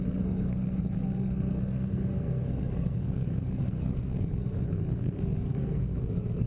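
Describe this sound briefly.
A 2011 Nissan GT-R's twin-turbo V6 heard from inside the cabin, cruising at moderate speed, with tyre and road noise.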